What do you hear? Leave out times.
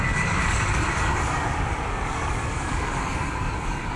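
Delta Airbus A320 jet landing: a steady engine roar with a whine that slowly drops in pitch as it passes.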